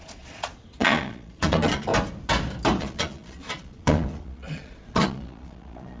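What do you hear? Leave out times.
Irregular metallic clinks and clanks of steel hardware as nuts and bolts are fitted by hand to a transmission cross member and transmission mount.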